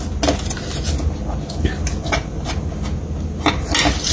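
Small die-cut cardstock envelope being folded by hand and creased with a bone folder: faint, scattered paper rustles and crackles, the sharpest a little before the end.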